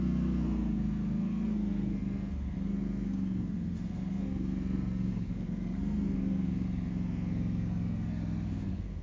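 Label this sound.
quad bike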